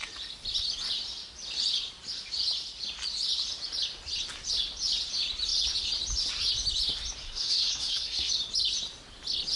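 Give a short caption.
Many small birds chirping in a dense, continuous chorus of short, rapid calls.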